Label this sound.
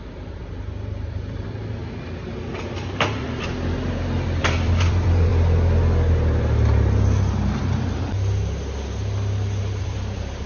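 car engine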